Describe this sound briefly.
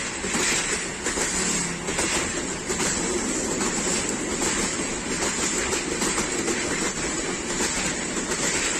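A passenger train running at speed, heard from inside a coach at an open window: a steady rumble of wheels on rails with frequent sharp clicks as the wheels pass over rail joints.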